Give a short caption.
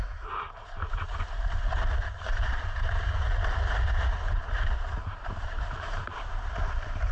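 Snowboard riding down a groomed slope.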